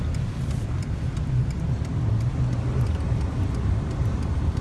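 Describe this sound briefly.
Vehicle cabin noise while driving: a low engine and road rumble.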